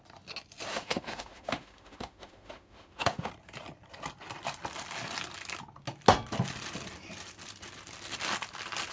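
A cardboard blind box being opened and the black foil bag inside it crinkling and tearing as it is handled, in a run of irregular crackles. A single sharp crack about two-thirds of the way through is the loudest sound.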